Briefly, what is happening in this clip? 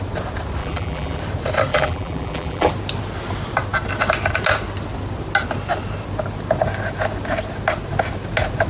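Scattered light metallic clicks and small taps as screws are handled and fitted into the crankcase halves of a Stihl TS350 cut-off saw.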